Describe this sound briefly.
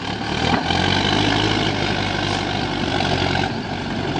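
Diesel engine of a Mahindra Earthmaster SX backhoe loader running while its front bucket works a pile of earth and stones, its engine note dipping and recovering a few times as the load changes.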